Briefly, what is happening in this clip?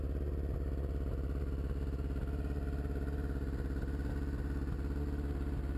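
Stunt sport motorcycle's engine idling steadily at an unchanging pitch.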